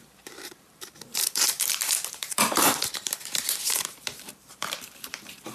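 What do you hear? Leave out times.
Plastic wrappers of trading-card packs being torn open and crinkled, in irregular bursts with short pauses between them as one pack after another is opened.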